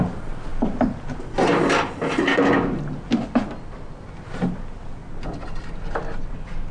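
Small wooden objects being handled on a wooden rail: scattered light knocks and rubbing, with louder scrapes about one and a half seconds in and again near the end.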